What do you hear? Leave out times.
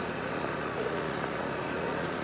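Motorbike engine running steadily while riding along.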